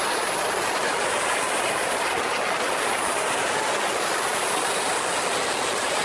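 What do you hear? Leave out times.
Concert crowd cheering and screaming, heard close up as a loud, steady, distorted wash of noise with no beat in it.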